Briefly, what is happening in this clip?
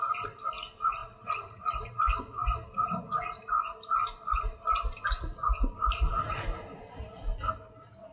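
A wooden spoon stirring water and melting margarine in a saucepan on a gas hob: a faint, irregular liquid sloshing.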